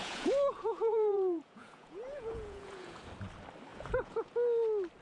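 A short splash as a released Chinook salmon kicks away through the shallows. It is followed by three loud, drawn-out calls, each rising sharply and then sliding slowly down.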